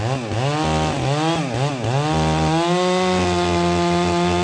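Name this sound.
chainsaw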